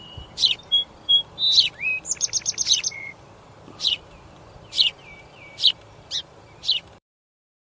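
A small songbird chirping: sharp, high chirps, a few short clear whistled notes and a quick trill of about eight notes near the start, then single chirps about once a second. It stops shortly before the end.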